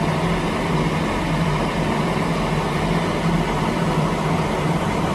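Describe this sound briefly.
Gas blowtorch flame burning steadily, a constant rushing noise with a steady low hum underneath.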